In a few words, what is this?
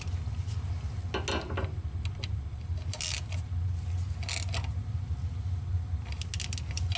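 ratchet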